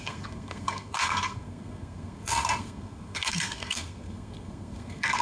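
Hard plastic toy food pieces clattering as they are handled and dropped into a plastic basket, in a handful of short rattles about a second apart.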